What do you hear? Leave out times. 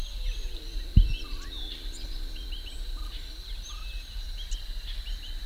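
Bush ambience of many birds chirping in short calls over a steady high hum and a low wind rumble.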